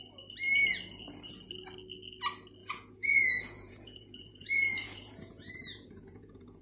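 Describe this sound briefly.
Week-old kitten mewing.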